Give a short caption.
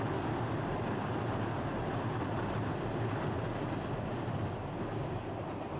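A long passenger train rolling across a multi-span viaduct: a steady rumble and rattle of carriage wheels on the bridge.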